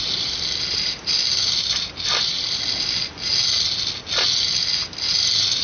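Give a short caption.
3D printed recirculating ball carriage with 3/16-inch Delrin balls sliding back and forth along an aluminium extrusion rail.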